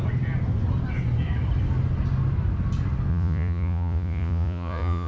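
Busy street ambience: a steady low engine hum from vehicles on the road, fading about four seconds in, with passersby talking under it.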